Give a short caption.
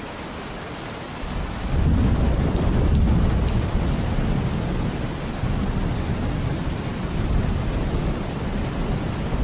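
Heavy rain pouring steadily, with thunder.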